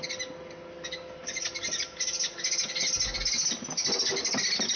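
Nestling birds calling with shrill, repeated screeches, which grow busier from about a second in, over scattered knocks and a thump from handling.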